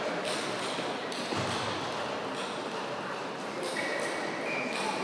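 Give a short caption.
Table tennis rally.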